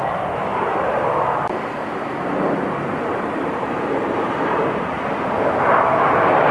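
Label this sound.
jet engine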